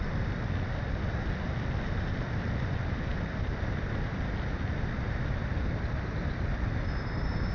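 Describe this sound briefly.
Steady rush of wind over the keychain camera's microphone aboard a Cularis RC glider soaring at altitude, with a few faint, brief high-pitched tones now and then.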